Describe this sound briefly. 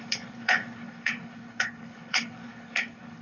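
Chalk tapping and clicking against a chalkboard as a heading is written.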